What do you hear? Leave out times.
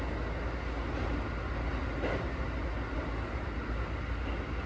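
Keikyu 1000 series electric train with Mitsubishi full-SiC VVVF traction, running steadily at speed as heard from inside the car: constant rolling and motor noise with a faint steady whine. There are occasional knocks of the wheels over rail joints, about four in all.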